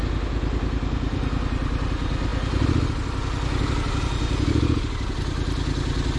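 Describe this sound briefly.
Honda X-ADV's parallel-twin engine running steadily at an even pitch.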